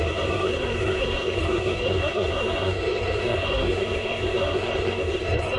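Modified-sine-wave power inverter (12 V DC to 120 V AC) running under load, giving off a steady electrical hum with a slight regular pulsing and a whine made of several steady tones.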